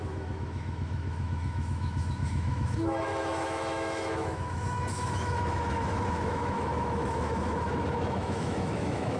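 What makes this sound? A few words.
freight train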